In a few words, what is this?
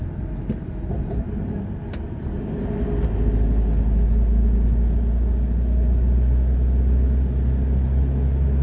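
car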